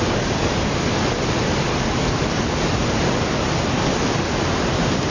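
Artificial indoor rain pouring steadily from a ceiling grid: a dense, even hiss of falling and splashing water.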